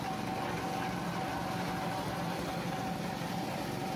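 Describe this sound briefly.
Small single-cylinder petrol engine running steadily, driving a coconut-husk shredder that grinds husks into cocofiber and cocopeat, with a steady whine over the engine's note.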